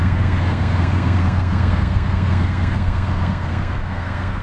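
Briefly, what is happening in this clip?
SM30 diesel shunting locomotive's engine running as the locomotive moves off along the track.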